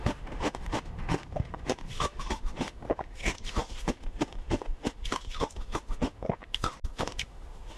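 Close-miked crunching of frozen ice chunks coated in matcha powder: rapid, crackly crunches as the ice is bitten and broken between the teeth, with chewing in between.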